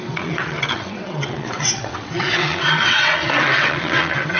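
Steel carpenter's square and steel ruler clinking and scraping against a wooden furniture panel as they are handled: a few light clicks, then a denser metallic clatter from about two seconds in.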